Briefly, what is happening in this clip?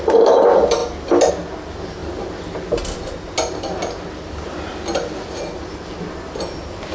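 Metal clinking and clattering as the halves of a split fan pulley and its thin steel spacer plates are handled and pushed onto the alternator shaft of a Fiat 500 engine.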